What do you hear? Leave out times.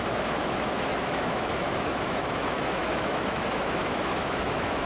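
Fast river current rushing steadily over rocks.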